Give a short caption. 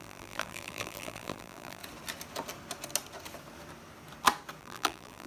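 Cellophane wrapping and a cardboard model-kit box being handled and opened: irregular crinkles and sharp clicks.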